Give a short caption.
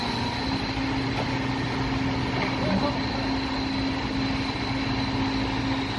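Caterpillar backhoe loader's diesel engine running steadily as the rear bucket digs in a trench.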